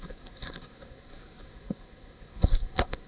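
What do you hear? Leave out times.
Close handling noise as the camera is turned: a scatter of small clicks, taps and knocks.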